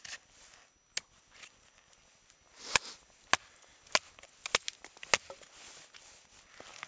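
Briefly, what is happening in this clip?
Large Busse fixed-blade knife chopping and splitting small sticks of firewood: dozens of sharp blade-into-wood strikes in uneven bursts, with short pauses between runs of quick blows.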